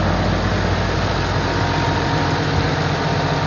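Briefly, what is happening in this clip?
Engine running steadily in a boat's engine room, a loud drone of steady low tones.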